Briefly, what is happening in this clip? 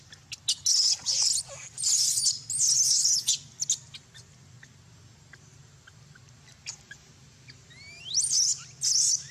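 Newborn macaque giving shrill, high-pitched distress cries in repeated bursts.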